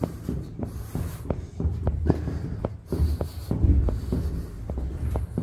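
Footsteps scuffing and tapping on a concrete floor, a string of light irregular steps with clothing and handling rustle between them.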